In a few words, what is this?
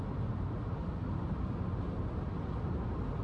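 car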